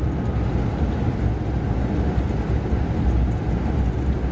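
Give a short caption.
Mercedes-Benz O-500RSD coach's diesel engine running steadily under way, with road and tyre rumble, heard from inside the upper-deck passenger cabin.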